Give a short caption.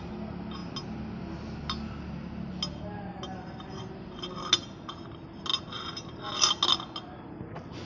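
Steel chain links and a steel bending tool clinking and knocking on a steel jig plate as the links are formed.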